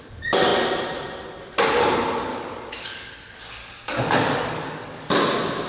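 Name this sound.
impacts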